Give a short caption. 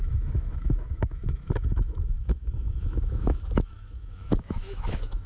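CFMOTO CForce 625 ATV running at low throttle on a rough trail, its engine a low steady rumble under a quick run of sharp knocks and rattles as the machine jolts over the ground.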